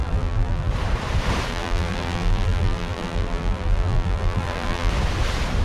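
Baltic Sea surf washing over shoreline rocks and wooden groyne posts, swelling twice, with heavy wind rumble on the microphone.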